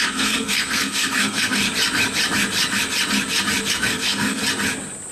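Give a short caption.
Bronze slide-valve casting rubbed back and forth on a new flat file to true its face flat.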